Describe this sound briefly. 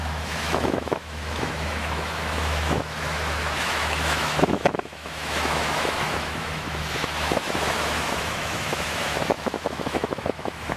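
Wind buffeting the microphone over choppy sea, in gusts with crackles, over a steady low engine drone.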